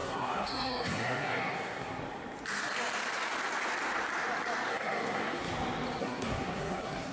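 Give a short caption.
Basketball being dribbled and bounced on a gym court, with players calling out and the echo of a large sports hall.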